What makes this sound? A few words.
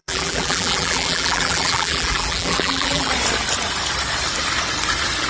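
stream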